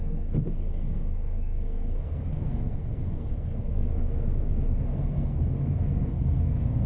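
Steady low rumble of a moving bus, heard from inside the cabin: engine and road noise.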